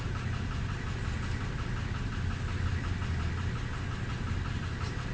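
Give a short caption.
A steady low mechanical hum.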